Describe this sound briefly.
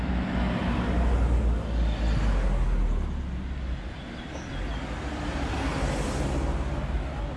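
Car traffic on a road.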